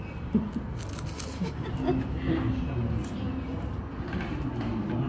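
Soft crackles and clicks of flaky, crisp pastry being torn and eaten, over low background voices.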